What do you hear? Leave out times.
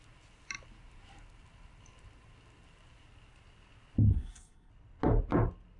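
Plastic-gloved hands handling boiled octopus in a glass dish: soft squishy, crinkly clicks, broken by a few dull knocks.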